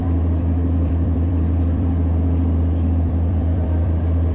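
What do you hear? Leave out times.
Steady, loud low hum of a train's machinery, unchanging throughout.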